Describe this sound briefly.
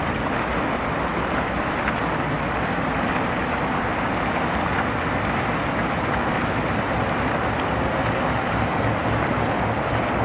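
Great Lakes freighter passing close through icy water: a steady rushing, churning noise that slowly grows louder as the stern comes by.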